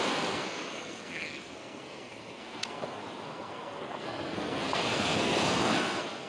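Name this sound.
ocean waves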